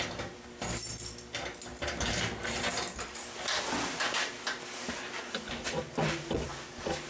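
Key turning in the lock of a Husky steel tool cabinet's side door, then the door opening, with keys jangling and a string of irregular metal clicks and rattles.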